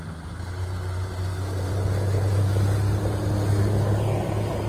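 Honda 40 hp four-stroke outboard motor driving a small open boat at speed, a steady engine hum with water rushing off the hull and wake. It grows louder over the first two seconds as the boat comes past and eases off near the end, its pitch dropping about four seconds in.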